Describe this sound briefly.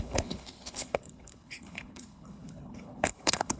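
A hard plastic phone case being pried and worked off a phone, giving irregular sharp clicks and snaps with short scrapes between them, the case stuck on tight.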